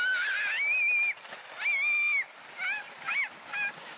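A child's high-pitched shrieks: two long, held squeals followed by three short ones.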